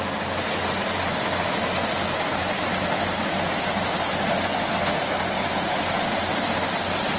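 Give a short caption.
Daedong crawler rice combine harvester running steadily in the paddy: its diesel engine and harvesting machinery make a constant drone with an even low pulse.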